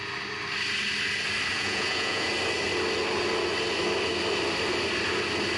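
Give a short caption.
Home-made band saw driven by a 4 kW spindle motor running, a steady hum joined by a high whine that builds gradually.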